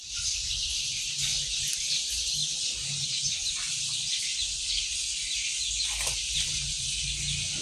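Dense, steady chorus of night insects, shrill and continuous, over a low rumble, picked up by a phone's microphone while filming outdoors at night; it starts abruptly a moment in.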